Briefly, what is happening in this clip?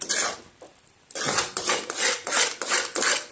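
Metal spatula stirring and scraping thick banana halwa around a stainless-steel kadhai, mixing in the sugar just added, in quick repeated scraping strokes.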